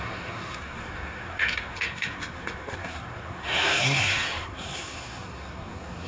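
A few light clicks, then, about four seconds in, a person breathing out hard through the nose for about a second, with a fainter breath just after.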